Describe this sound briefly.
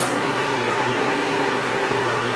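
A small blower fan runs steadily alongside AC stick welding with E6011 rod.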